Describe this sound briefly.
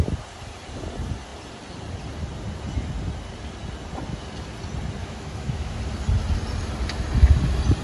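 Wind buffeting the microphone outdoors.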